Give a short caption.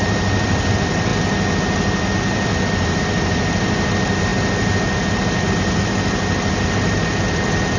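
Helicopter in flight: a steady engine and rotor drone with a constant high whine over it, unchanging throughout.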